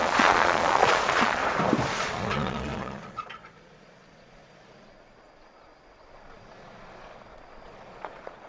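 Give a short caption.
Pickup truck driving past on a dirt and gravel trail, its tyres crunching over stones as the engine runs. There are two passes.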